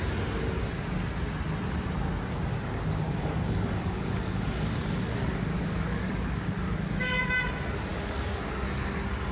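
Steady road traffic running past, with a short vehicle horn honk about seven seconds in.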